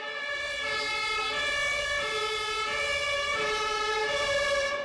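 Sirens, more than one sounding at once, their pitches stepping back and forth.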